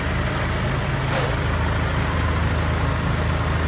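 A MINI Cooper S's 2.0-litre petrol four-cylinder engine idling, a steady low hum.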